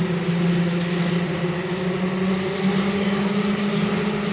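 Copenhagen Metro train running through a tunnel, heard from inside the carriage: a steady drone over a low rumble. The drone steps slightly higher about two and a half seconds in.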